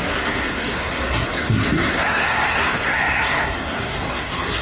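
A soft thump about one and a half seconds in, then a chicken calling faintly in two drawn-out parts for over a second. Small birds give a few short chirps now and then.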